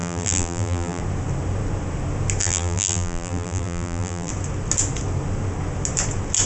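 Balisong (butterfly knife) handles clicking and clacking against each other as the knife is flipped open and closed. About a dozen sharp metallic clicks at irregular intervals, some in quick pairs.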